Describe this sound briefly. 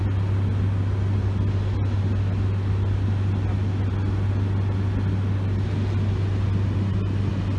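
Light aircraft's piston engine and propeller heard from inside the cabin in flight: a loud, steady low drone with an even rushing hiss over it.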